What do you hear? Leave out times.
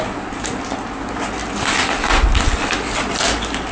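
Cardboard shipping box and its plastic packaging being handled and opened by hand.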